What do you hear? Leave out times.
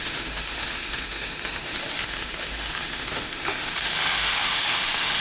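Curry leaves, dried red chilli and mustard seeds sizzling and crackling in hot oil in a steel kadai, a tempering for a curry.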